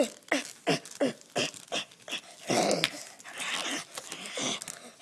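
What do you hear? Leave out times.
Growling and snarling voice.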